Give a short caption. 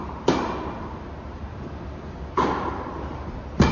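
Tennis ball struck by rackets and bouncing on a hard court during a rally: six sharp hits, falling roughly in pairs, each echoing in a large indoor tennis hall.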